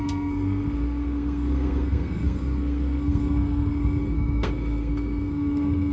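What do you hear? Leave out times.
Diesel engines of a wheel loader and a rear-loader garbage truck running, with a steady hydraulic drone, while a steel dumpster is held tipped into the truck's hopper.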